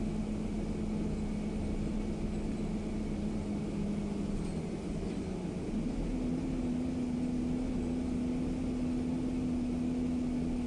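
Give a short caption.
Alexander Dennis Enviro 200 MMC single-deck bus running on the road, heard from inside the passenger saloon: the diesel engine and drivetrain give a steady drone with a humming tone.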